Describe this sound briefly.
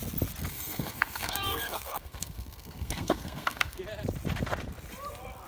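Mountain bikes sliding through a loose dirt corner one after another, the tyres skidding and scrubbing through the soil as the bikes rattle. Each pass swells and fades, with short shouts from onlookers in between.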